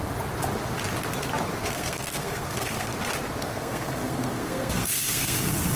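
Light rustling and small ticks as a plastic bag of rice is handled and opened, then about five seconds in a loud hiss of dry rice grains pouring into a plastic tub.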